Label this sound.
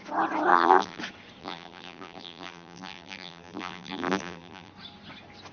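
dog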